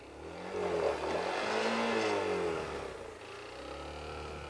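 Yamaha Factor 125 motorcycle's single-cylinder four-stroke engine revving up and back down a couple of times. It is loudest about one and a half seconds in, then settles to a lower, steadier note.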